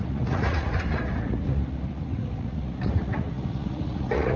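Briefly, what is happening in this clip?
Hydraulic demolition excavator's diesel engine running steadily as its grapple tears into the building.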